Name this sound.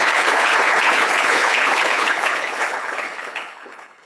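applause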